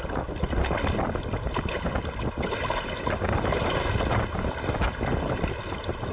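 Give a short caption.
Wind buffeting the microphone, a steady low rumble, with choppy water lapping against the floating dock and the boat's hull.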